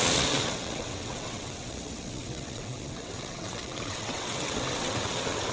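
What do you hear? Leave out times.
Small sea waves breaking and washing up a sandy shore around rocks.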